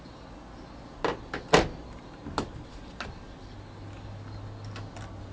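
A few sharp clicks and knocks from handling things at a desk. There is a cluster about one and a half seconds in that holds the loudest knock, then lighter ticks, over a low steady hum that comes in about halfway.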